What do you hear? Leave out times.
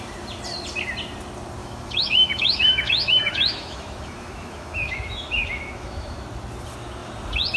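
Songbirds singing in the early-morning dawn chorus.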